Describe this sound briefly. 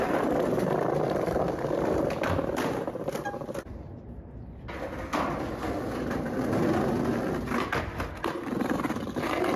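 Skateboard wheels rolling over brick pavers with a rough, changing rumble, broken by several sharp clacks and knocks of the board.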